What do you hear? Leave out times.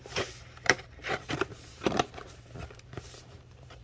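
Paper, card and a clear plastic bag being handled while unpacking a cardboard box.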